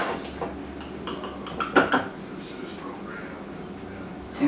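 Metal measuring spoon clinking and scraping against a small cup and a stainless steel mixing bowl as baking powder is scooped and tipped in: a few short, light clinks.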